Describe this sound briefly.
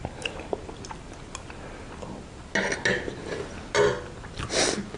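Metal spoons clinking and scraping against ceramic dinner plates during a meal, in several short scrapes with small clicks between them.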